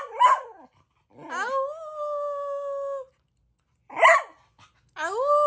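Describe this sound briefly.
Australian Shepherd "talking": three quick yelps.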